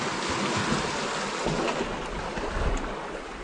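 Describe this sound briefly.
Sea surf washing against a rock breakwater, a steady rushing.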